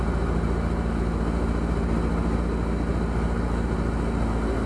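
Diamond DA40 light aircraft's piston engine and propeller droning steadily in flight, heard inside the cockpit, with an even hiss over it.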